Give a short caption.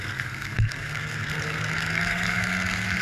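Snowmobile engine running as the sled rides along.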